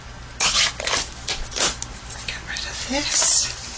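A handful of sharp clicks and knocks from a stamp pad being snapped shut and lifted off a hard work table, spread over about a second.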